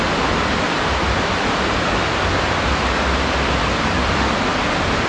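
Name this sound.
ambient noise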